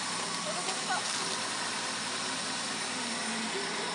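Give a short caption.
A car engine idling steadily, with faint muffled voices and a few small clicks.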